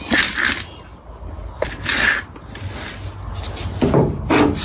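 A few brief, scattered handling rubs and scrapes. Near the end a hand-held sanding block is set against the car's filler-coated steel fender, with a couple of short scrapes just before steady sanding starts.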